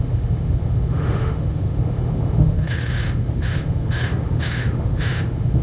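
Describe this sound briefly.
RazoRock Game Changer 0.68 safety razor cutting stubble on a lathered cheek: about a dozen short, crisp scraping strokes, some in quick pairs.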